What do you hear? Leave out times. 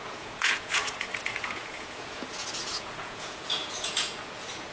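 Felt-tip marker drawing on paper: short scratchy strokes, some in a quick run.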